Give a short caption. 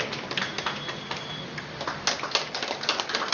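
Scattered hand clapping from a small audience, many irregular claps throughout, over background voices.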